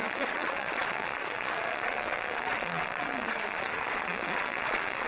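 Audience applauding: a dense patter of many hands clapping, with scattered voices from the crowd.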